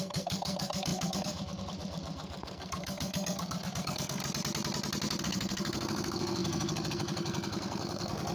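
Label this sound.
diesel engine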